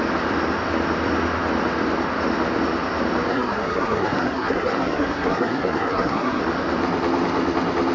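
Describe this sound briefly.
A few knocks.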